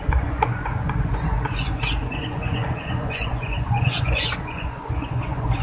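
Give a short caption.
Steady low rumble on the microphone with scattered light clicks.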